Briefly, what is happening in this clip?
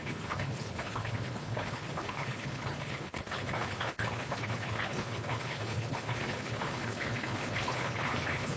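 Battered food frying in a pan of hot oil: a steady sizzle full of small crackles and pops, growing slightly louder as it goes.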